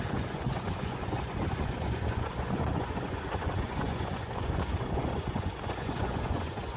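Wind rumbling over the microphone of a moving motorcycle, over its steady engine drone and the hiss of tyres on wet asphalt.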